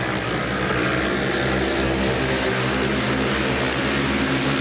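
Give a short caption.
Several racing quads (ATVs) running hard around a dirt speedway oval, their engines revving up and down together.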